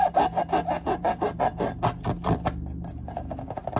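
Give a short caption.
Fingers rubbing and squeezing filled rubber balloons: quick repeated rubbing strokes against the latex.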